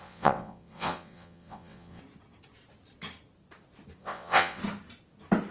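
A flat metal blade clinking and scraping against a bonsai pot while loosening the root ball, then a few louder knocks of pots being handled and set down. The clinks come singly, with short quiet gaps between them.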